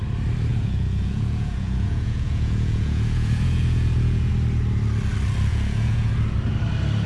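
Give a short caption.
Several large touring motorcycles riding slowly around cones, their engines rising and falling in pitch as they pass close by and pull away, over a constant low rumble.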